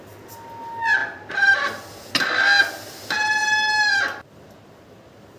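Bicycle disc brake squealing as the spinning front wheel is braked: a few short squeals, then a longer steady one of about a second that stops abruptly. It is the brake squeak that is to be fixed.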